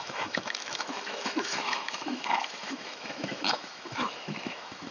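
A horse's hooves on grassy turf, irregular thuds and knocks as it walks and then bucks into a run, with one loud sharp knock about three and a half seconds in.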